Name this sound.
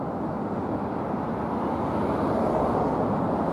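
fire engine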